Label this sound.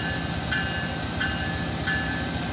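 passenger train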